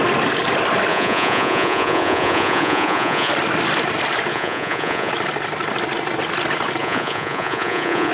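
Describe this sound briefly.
Steady sound of a small boat on open water.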